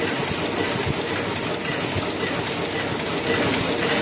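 Mask earloop welding machine running: a steady mechanical hiss with a faint hum, and one short knock about a second in.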